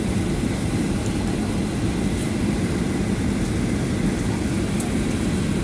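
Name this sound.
airplane cabin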